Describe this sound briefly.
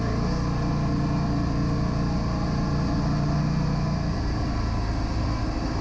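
Can-Am Defender HD10 side-by-side's V-twin engine running steadily as it drives on a dirt trail, heard from inside the cab.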